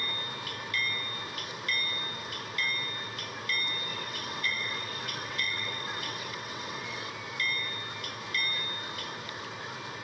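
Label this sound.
train horn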